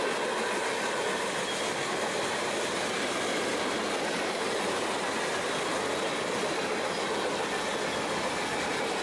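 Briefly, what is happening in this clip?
Freight train of covered hoppers and boxcars rolling past, a steady, unbroken noise of steel wheels on rail with a faint high squeal from the wheels.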